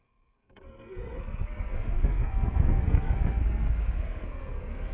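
A radio-control model airplane's motor and propeller spin up from rest about a second in, the motor tone rising in pitch as it throttles up for the takeoff run. Heavy wind rumble on the onboard microphone comes with it and is loudest in the middle.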